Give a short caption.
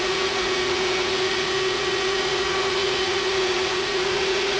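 Washing machine universal motor, run off a microwave oven transformer, whining at a steady high pitch with heavy brush arcing and sparking.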